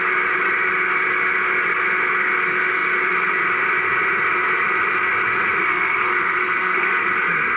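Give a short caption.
Stihl MSA 200 C battery chainsaw running at full speed while carving a small log, a steady electric whine that dips in pitch briefly as the chain bites into the wood.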